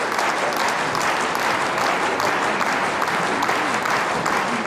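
A large theatre audience applauding steadily, many hands clapping at once.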